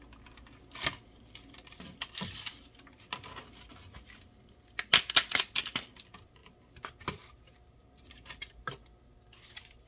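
Crackling and snapping of thin PLA support strands breaking away as a freshly 3D-printed helmet piece is lifted off the printer's glass bed and flexed. Scattered clicks, with a dense burst of cracking about four and a half seconds in.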